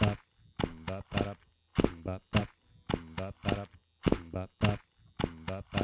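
Electric guitar played in short, sharp plucked notes in a repeating rhythm of about three a second. A low steady amplifier hum runs underneath.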